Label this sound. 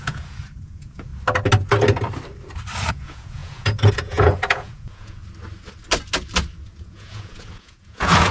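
broom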